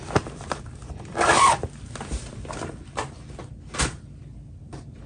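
Zipper on a mesh zipper pouch being pulled, a short rasp about one and a half seconds in, among a few light clicks and rustles of handled packaging.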